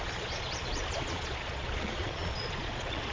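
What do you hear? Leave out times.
A stream of water running steadily, with a few short high chirps now and then.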